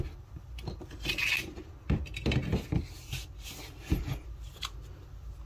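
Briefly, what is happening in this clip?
Handling noises from a blue plastic pistol case, steel 1911 magazines and the pistol itself: scattered clicks, knocks and short rustles as the magazine is taken out and set down and the pistol is picked up.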